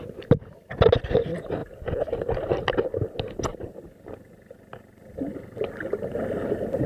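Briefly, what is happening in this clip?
Underwater sound picked up by a submerged camera.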